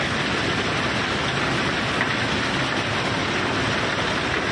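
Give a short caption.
Mass of river pebbles pouring and sliding down through a barge's discharge opening.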